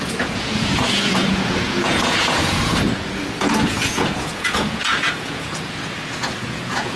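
Irregular knocks and clicks of hand work on a verandah roof overhead. They cluster about one and a half to four and a half seconds in.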